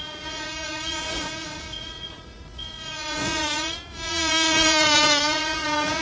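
A fly buzzing around, its drone wavering in pitch, dropping away briefly about three and a half seconds in and then louder through the second half. A high, repeated heart-monitor beep sounds under it in the first half.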